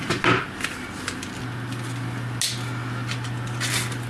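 Small plastic items being handled in a cardboard box, with a sharp click about half a second in and another just after two and a half seconds, and faint scattered ticks between them. A steady low hum runs underneath.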